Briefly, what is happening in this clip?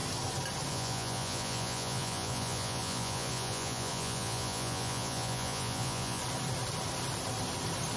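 Thin steak sizzling steadily in a hot skillet.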